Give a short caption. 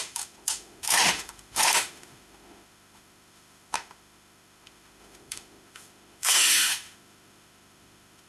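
Kiev 88 medium-format SLR's mirror and focal-plane shutter firing, several sharp mechanical clacks.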